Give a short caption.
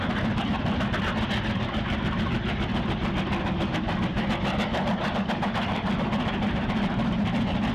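Several USATC S160 2-8-0 steam locomotives coupled together, working hard as they pull a train past, with a fast, dense stream of chimney exhaust beats.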